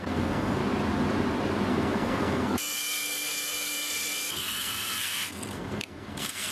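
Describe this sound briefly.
Power tools in a run of short segments: an electric drill whining as it drives a tap into an aluminium block, and an angle grinder running.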